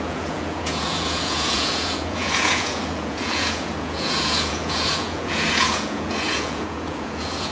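A remote-control toy car driven in short spurts across a tile floor, its small motor and plastic gears giving a raspy whirr that starts and stops every half second to a second. A sharp click comes just after the start.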